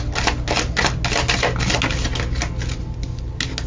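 Tarot cards being shuffled and handled: a quick run of crisp clicks and snaps in the first two seconds, thinning to a few scattered clicks after.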